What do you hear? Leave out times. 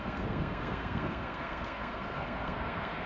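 Airbus A380's four Rolls-Royce Trent 900 turbofans on final approach.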